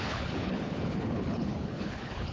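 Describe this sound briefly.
Wind buffeting the microphone over the wash of small surf breaking on a sand beach.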